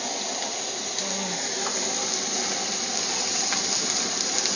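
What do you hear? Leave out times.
Noodles, cabbage and sausage sizzling as they are stir-fried in a wok, with a metal spatula stirring and a few sharp knocks against the pan.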